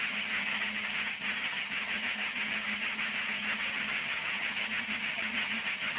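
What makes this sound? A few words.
water wheel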